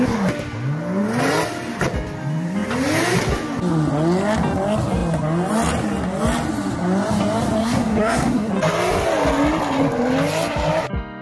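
A car engine revving up and down again and again, about twice a second at its quickest, with tyres squealing; it cuts off about eleven seconds in.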